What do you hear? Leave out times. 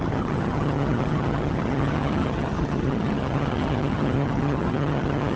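Kawasaki Z900's inline-four engine running at highway speed, under a loud, steady rush of wind noise on the microphone.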